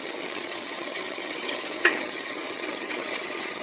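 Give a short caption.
Flour-coated beef chunks sizzling in butter and olive oil in a pot as they are seared, a steady faint hiss.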